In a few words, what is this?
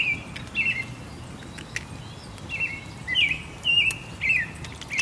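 bird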